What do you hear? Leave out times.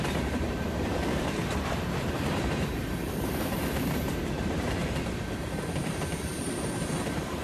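Tank cars of a heavy freight train rolling past close by on a curve: steady rolling noise of steel wheels on rail with clicks at the rail joints, and high-pitched wheel squeal coming and going as the wheels grind through the curve.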